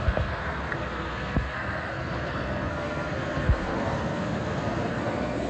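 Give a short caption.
Steady expressway traffic noise: heavy tractor-trailers and cars passing below, with engine rumble and tyre hiss. A few short bumps stand out.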